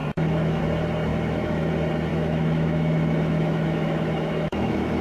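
Countertop electric oven running while baking: a steady hum with a low tone, cut off abruptly twice for an instant, about a third of a second in and again near the end.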